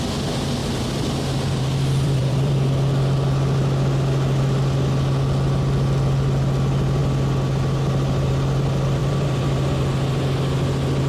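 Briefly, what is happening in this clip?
Helicopter engine and rotor heard from inside the cabin in flight: a loud, steady low drone.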